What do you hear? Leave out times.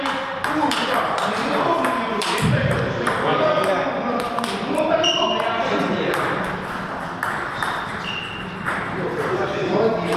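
Table tennis play: the plastic ball clicking off rubber-faced paddles and bouncing on the table in rallies, with breaks between points, over indistinct voices.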